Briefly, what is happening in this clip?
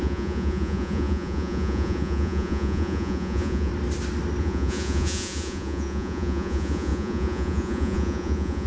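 Train locomotive running steadily with a deep rumble and hum.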